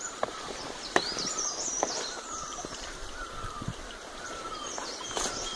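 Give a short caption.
Forest birds singing: repeated high, stepped whistled phrases over a lower, falling note, with scattered crunches of footsteps on dry leaves and stones.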